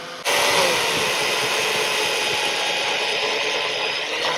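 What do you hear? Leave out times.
Portable chain mortiser running, its motor whining steadily as the cutting chain bites into a timber beam.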